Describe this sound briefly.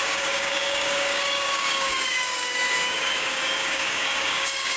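Table saw switched on.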